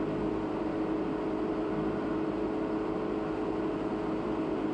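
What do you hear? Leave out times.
2017 Jeep Renegade Trailhawk driving slowly over a rough dirt road.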